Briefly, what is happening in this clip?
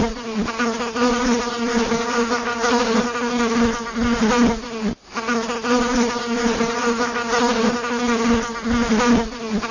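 A fly buzzing in flight: a steady, slightly wavering hum with many overtones.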